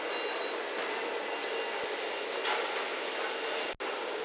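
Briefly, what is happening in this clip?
Steady machinery noise of a solar water heater tank production line, with a few sharp knocks and clanks now and then.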